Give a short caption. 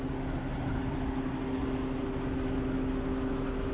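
Vehicle engine running steadily at idle with a low hum.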